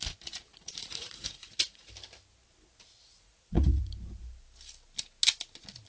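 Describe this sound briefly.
Plastic shrink-wrap being torn and peeled off cardboard phone boxes: light crinkling and small clicks.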